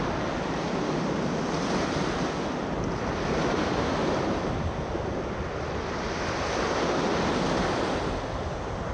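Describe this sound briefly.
Small surf breaking and washing up onto a sandy beach.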